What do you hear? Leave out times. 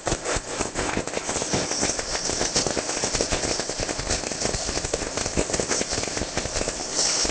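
Fireworks display in a dense, continuous barrage: rapid bangs and crackling with no pause.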